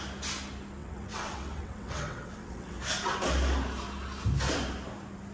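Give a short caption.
Hand tools scraping and knocking on a stone wall panel: a string of irregular knocks and short scrapes.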